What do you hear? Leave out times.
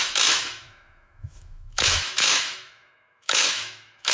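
Makita cordless impact wrench fired in about eight short bursts, roughly in pairs, hammering on a lawn tractor's oil drain bolt that is too tight and does not come loose.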